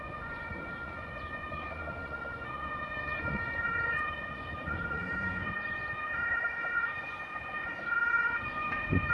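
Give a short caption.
Emergency vehicle sirens sounding, several at once, with their tones overlapping.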